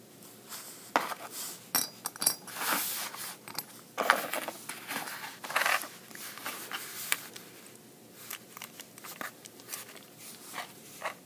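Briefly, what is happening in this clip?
Small Beyblade parts being handled and fitted together by hand.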